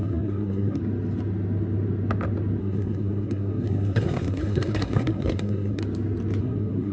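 Plastic dumpling bag crinkling and rustling as it is handled and shaken, with scattered light clicks that are busiest from about four to six and a half seconds in, over a steady low hum.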